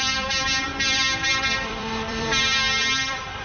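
Lorry air horns sounded in several blasts as a truck convoy drives past, over the low rumble of the truck engines and road noise.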